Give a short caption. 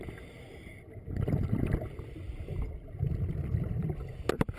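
Scuba regulator breathing heard underwater.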